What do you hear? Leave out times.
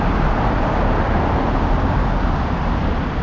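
Street traffic noise.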